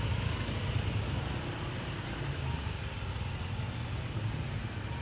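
Steady road traffic noise: an even low rumble of passing vehicles with no distinct events.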